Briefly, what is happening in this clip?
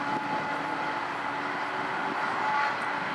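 GO Transit passenger train passing: bilevel coaches rolling by.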